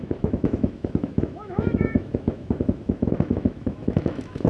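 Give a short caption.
Paintball markers firing in rapid streams of shots, several at once. Players' voices call out between and over the shots.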